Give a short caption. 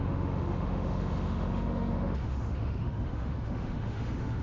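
Boat engine running steadily, a loud low hum.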